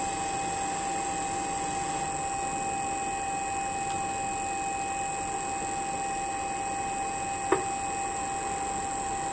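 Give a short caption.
ADEMS GMT II sharpening machine running steadily with a constant whine while manicure nippers are held against its spinning polishing wheel to polish their front faces.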